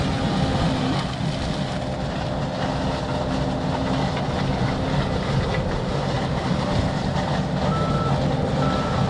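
Tracked John Deere T670i combine harvester running steadily with a low mechanical hum. Near the end a reversing alarm beeps three times, about once a second.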